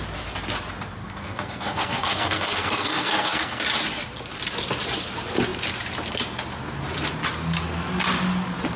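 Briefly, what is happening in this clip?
Hands rubbing and pressing a sheet of foam sound insulation onto the plastic inner trim panel of a car door, in a run of scraping, rustling strokes.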